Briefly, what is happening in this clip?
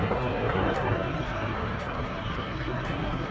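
Jet airliner engines as aircraft taxi past.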